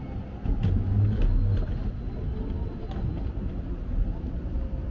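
Low rumble of city background noise, swelling from about a half to one and a half seconds in, with a few faint clicks.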